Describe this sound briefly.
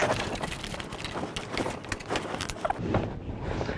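Small clicks, knocks and rustles of plastic as cables and accessories are packed into a clear plastic hinged project box and the box is handled.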